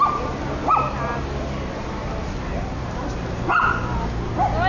early evening at the beach promenade, traffic passing by, people stroll along with flip flops a dog barking continously
soundmap international: social ambiences/ listen to the people in & outdoor topographic field recordings
via roma, 2 August 2009